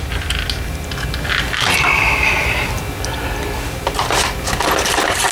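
Light clicks and rattles of small parts and tools being handled on a workbench, with a louder short rush about one and a half seconds in and a quick run of clicks near the end.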